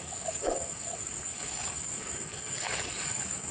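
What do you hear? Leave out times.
Crickets or other insects keep up a steady, high-pitched buzz.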